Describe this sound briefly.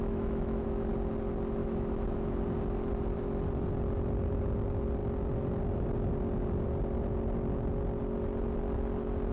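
Motorcycle with an SC Project aftermarket exhaust running at steady cruising revs, the engine note sagging slightly.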